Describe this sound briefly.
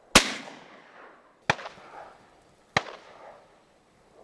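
Five shotgun blasts at uneven intervals, the first two loudest, each trailing off in an echo.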